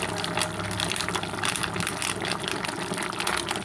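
Coconut-milk curry gravy simmering in a pan, its bubbles bursting in irregular small pops and crackles.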